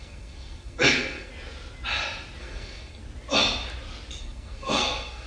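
A man breathing hard while exercising: four sharp breaths about a second to a second and a half apart.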